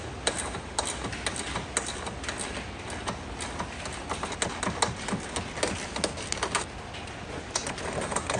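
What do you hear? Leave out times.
Quick, irregular clicking and clattering of hand tools and parts being worked on the truck's engine.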